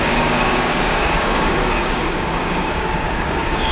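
Steady engine and road noise of an MSRTC state transport bus, heard from inside the passenger cabin as the bus gets under way.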